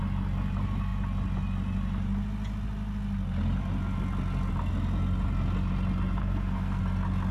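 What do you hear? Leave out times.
Diesel engine of a heavy earthmoving machine running steadily.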